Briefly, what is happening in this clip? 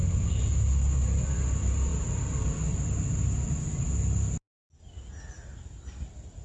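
Outdoor garden ambience: a steady high insect drone over a low rumble.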